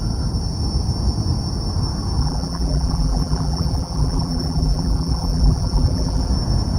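Insects trilling steadily at a high pitch, over a low, even rumble.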